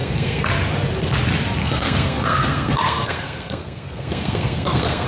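Pickleball play: a plastic ball being hit by paddles and bouncing on a hardwood gym floor, giving sharp, irregular knocks over a steady low hum.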